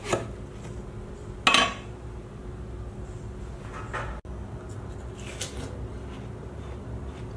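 Kitchen knife cutting watermelon on a wooden cutting board, knocking against the board. One sharp knock about one and a half seconds in is the loudest, with a few lighter taps and clicks after it.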